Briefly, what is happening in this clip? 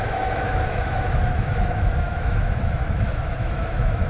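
Electric skateboard with direct-drive motors cruising at speed: a steady whine from the motors that slowly drops in pitch, over a constant low rumble of wheels on pavement and wind.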